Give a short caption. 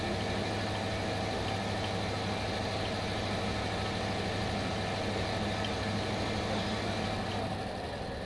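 Kanto Railway KiHa 005 diesel railcar running, its DMH17C eight-cylinder diesel engine humming steadily over the rumble of the car on the rails.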